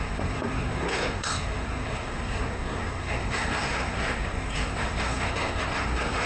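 A metal spoon clicks twice, a little over a second in, as it scrapes off the filling, then a thin lumpia wrapper rustles softly and continuously as it is folded and rolled by hand around the pork filling.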